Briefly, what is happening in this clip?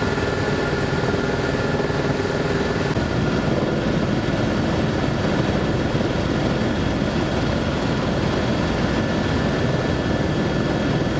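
Helicopter in flight heard from inside the cabin: a loud, steady engine and rotor drone with constant whining tones over it.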